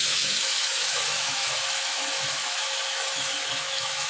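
Bitter gourd pieces coated in rice flour and besan deep-frying in hot oil in a kadhai: a steady, dense sizzle.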